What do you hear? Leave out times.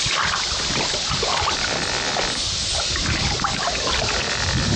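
Kayak paddle strokes in the water: soft splashes and drips with a few short clicks and knocks, over a steady high hiss.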